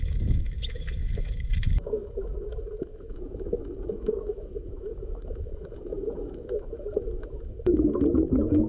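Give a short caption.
Muffled underwater sound picked up by a submerged camera: a low water rumble and gurgling with scattered clicks and knocks.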